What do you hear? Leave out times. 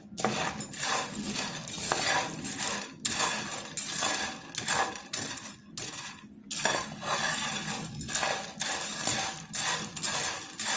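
Metal spoon stirring salted sunflower seeds in their shells in a dry frying pan: the seeds rattle and the spoon scrapes the pan in repeated strokes with short pauses. The shells are dry and crisp, late in the toasting.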